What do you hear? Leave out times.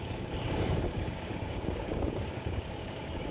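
Fire department tower ladder truck's diesel engine running steadily at idle as the truck creeps forward.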